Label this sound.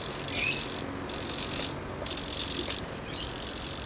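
servo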